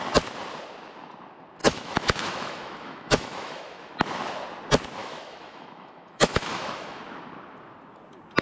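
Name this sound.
pistol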